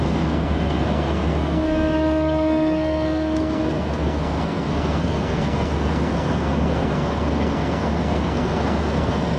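Diesel railcar engine idling with a steady low rumble; about a second in, a two-tone horn sounds one blast of about two seconds.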